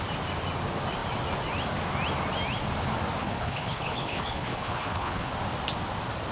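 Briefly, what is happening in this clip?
Outdoor ambience dominated by a steady hiss from the camera's automatic gain control.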